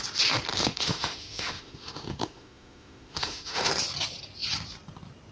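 Pages of a glossy photobook being turned by hand, the paper rustling and crackling in two bouts, one at the start and one in the middle.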